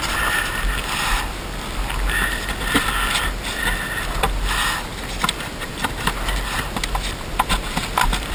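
Gloved hands working in a Yamaha RX-1 snowmobile's engine bay: scattered small clicks and rustling, with one sharp knock near the end.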